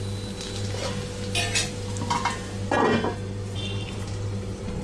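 Spatula stirring and scraping okra and boondi in a kadai over a low frying sizzle. A steel lid is set on the pan with a clank about three seconds in, ringing briefly.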